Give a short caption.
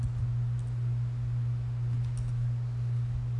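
Steady low electrical hum.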